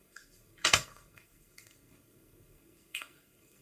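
Hard plastic PSA graded-card slabs clicking and clacking as they are handled, with one louder clack about a second in and a few lighter clicks after.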